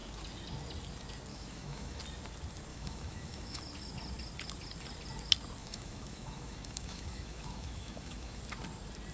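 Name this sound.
campfire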